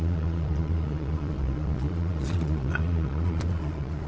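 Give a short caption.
Steady low rumble of engine and road noise inside a vehicle's cabin while driving along a highway, with a few short high ticks scattered through it.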